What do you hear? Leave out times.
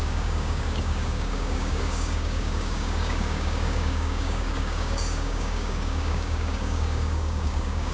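Crestliner boat's outboard motor running steadily at low speed, a low, even drone.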